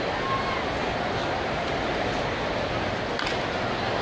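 Steady low murmur of a ballpark crowd, then a single sharp crack of a bat hitting a pitched baseball about three and a half seconds in.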